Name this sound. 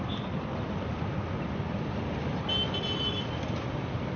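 ambient noise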